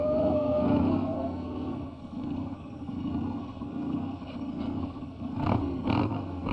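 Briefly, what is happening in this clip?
Motorcycle engines running and revving on the soundtrack, several machines together.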